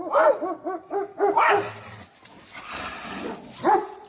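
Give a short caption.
Dogs barking and yelping at a mountain lion in repeated bouts.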